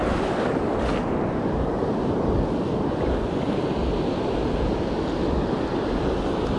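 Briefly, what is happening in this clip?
Ocean surf breaking and washing up the beach in a steady wash of noise, with wind buffeting the microphone.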